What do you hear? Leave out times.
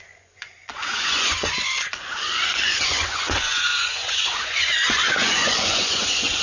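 Small electric drive motors and plastic gearboxes of a double-sided twisting stunt RC car whining as it drives and turns, the pitch rising and falling with the throttle.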